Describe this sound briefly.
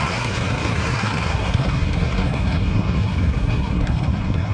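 Estonia 21M single-seater racing car's engine heard from the open cockpit, running hard through slowing for corners and accelerating again, with a steady rush of wind and road noise.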